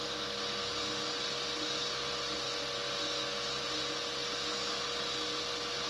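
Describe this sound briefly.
Cotton candy machine running at speed: the motor-driven spinning head gives a steady whine over a hiss of rushing air. The air blast from the spinning head is very strong.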